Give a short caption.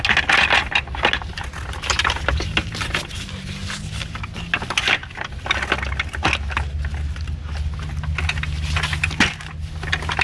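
Hard plastic parts of a C-Tug kayak cart clicking and clattering as its wheels and bumper pads are handled and snapped onto the frame, in irregular sharp clicks over a steady low hum.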